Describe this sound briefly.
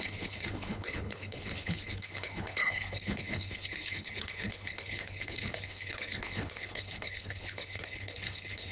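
A metal utensil beating a thin yogurt-and-egg batter in a glass bowl: fast, continuous stirring with wet slapping and rapid clinks and scrapes against the glass.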